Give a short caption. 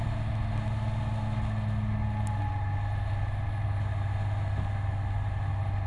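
Kymco Citycom 300i scooter's single-cylinder engine running steadily at cruising speed, over a steady rush of wind and road noise.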